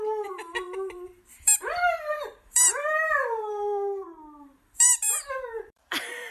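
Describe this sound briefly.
Husky howling: a string of long howls, the first sliding steeply down in pitch, the later ones wavering up and down.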